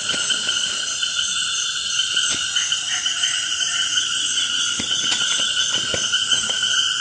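Nighttime chorus of frogs and insects by a tropical forest stream: a steady, layered shrilling at several pitches, with a few faint scattered clicks.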